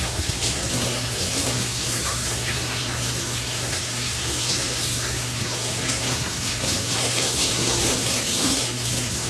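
Kitchen sink tap running steadily, water splashing into the basin as something is rinsed under it.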